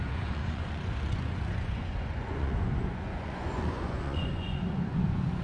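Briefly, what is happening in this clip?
Steady road traffic on a busy city road, cars and auto-rickshaws passing.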